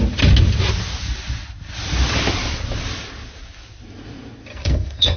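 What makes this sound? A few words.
handling noise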